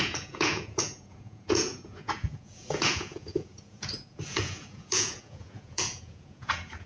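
Night-vision helmet mount parts clicking and clacking as they are fitted into the helmet's front shroud and handled: a string of sharp, irregular clicks, one or two a second.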